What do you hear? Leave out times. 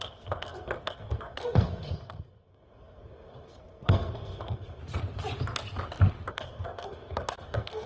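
Table tennis rallies: quick runs of sharp clicks as the plastic ball strikes the rackets and the table, cut off abruptly into silence several times between points.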